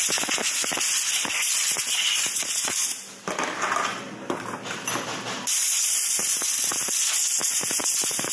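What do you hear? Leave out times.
Hand work on a Stihl MS 661 chainsaw being taken apart: clicks, knocks and clatter of its plastic cover, screws and tools.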